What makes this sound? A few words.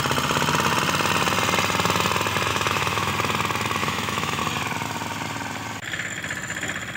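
tractor engine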